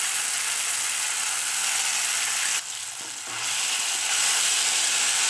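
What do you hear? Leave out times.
Mint paste frying in hot oil in a steel kadai, a steady sizzle, while a wooden spatula stirs and scrapes it around the pan.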